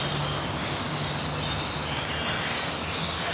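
Steady low mechanical drone, like a distant train or heavy vehicle passing, under a constant high-pitched insect buzz and a few faint bird chirps.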